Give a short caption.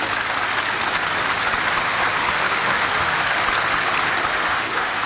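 A large crowd applauding.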